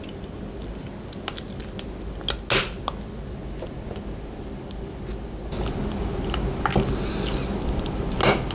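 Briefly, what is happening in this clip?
Sparse small clicks and taps of metal tweezers and fingers against the phone's battery and frame as a glued-in battery is worked loose and lifted out.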